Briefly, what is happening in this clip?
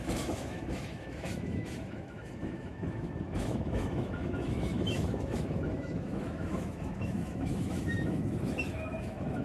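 Former circus passenger cars rolling along the track, with a steady low rumble and irregular clicks of the wheels over rail joints.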